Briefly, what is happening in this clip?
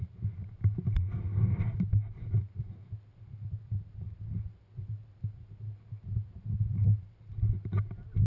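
Handling noise from a helmet-mounted action camera.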